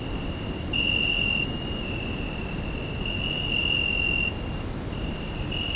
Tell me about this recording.
grillons vignes grenouilles tente nuit rivière